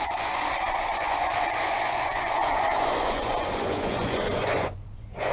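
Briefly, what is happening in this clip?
Water hissing out of a hose nozzle in spurts: a short burst.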